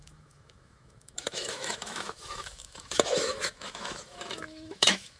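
A metal spoon scraping and stirring food in a metal pan over a wood fire, starting about one and a half seconds in, with a few sharp clinks of spoon against pan.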